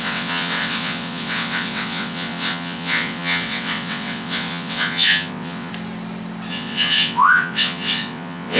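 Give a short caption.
Aerosol spray can hissing: a few short sprays.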